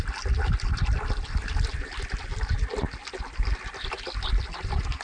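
Small, shallow woodland stream at low flow trickling and babbling over stones, a fine patter of small water sounds. Irregular low rumbles come and go over it and are the loudest part.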